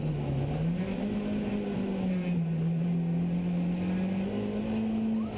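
A track car's engine heard from inside the stripped cabin under hard driving. Its note rises and falls with the throttle through the corners, over road and wind noise, with a short drop near the end.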